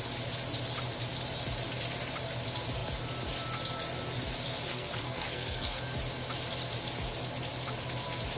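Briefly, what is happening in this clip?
Salmon fillet sizzling in a hot frying pan: a steady hiss with scattered small pops, over a low steady hum.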